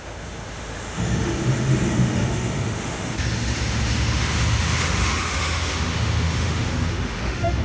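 Steady rain with a wet-street hiss, under a low rumble that sets in about half a second in.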